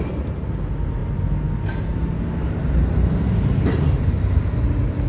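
Steady low rumble of heavy diesel engines and street traffic, with a couple of faint knocks. Near the end a high, rapidly pulsing beep starts.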